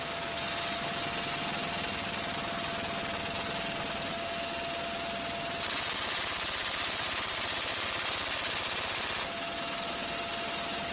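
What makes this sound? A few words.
minigun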